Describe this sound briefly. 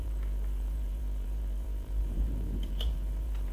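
A few scattered computer-keyboard key clicks over a steady low hum, with some soft low thuds in between.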